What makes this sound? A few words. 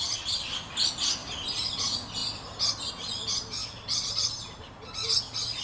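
birds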